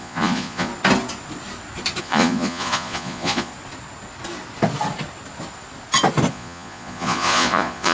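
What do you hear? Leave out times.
Ceramic bowls, cups and a large metal tray being picked up and set down on a wooden table and shelf.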